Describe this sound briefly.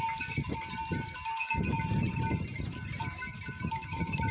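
A herd of goats bleating now and then, with the rustle and shuffle of the moving herd, over a steady pulsing high tone.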